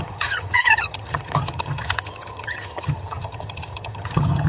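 A Phillips screwdriver turning the screws out of a Mazda MX-5 ND's plastic blower motor housing. There are a few short squeaks in the first second, then scattered light clicks and ticks of metal on plastic, and a low rumble of handling near the end.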